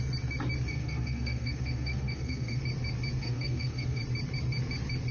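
Inficon D-Tek Stratus infrared refrigerant leak detector beeping rapidly and evenly as its wand picks up leaking refrigerant at a fitting, the reading above 100 ppm. Under it is the steady hum of the unit's evaporator fan.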